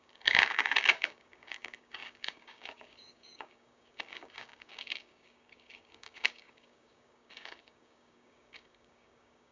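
A knife blade slicing and tearing through a block of coarse foam. The loudest stretch of cutting comes about half a second in, followed by a run of shorter scratchy cuts.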